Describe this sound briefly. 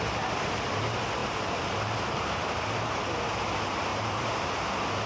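Fast floodwater rushing and churning down a street in a loud, steady roar of water.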